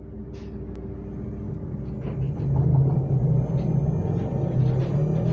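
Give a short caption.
Z 20892, a Z2N double-deck electric train.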